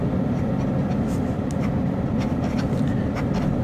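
Fine steel nib of a Hong Dian fountain pen writing letters on paper: faint, irregular strokes from a smooth, quiet nib. Underneath is a steady low hum from an air conditioner running in the room.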